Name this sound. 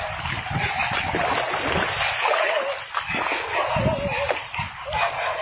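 floodwater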